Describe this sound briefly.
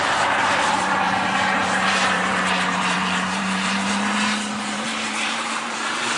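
Supercharged Toyota Land Cruiser 80 Series engine held at high revs as the truck slides and spins through soft sand.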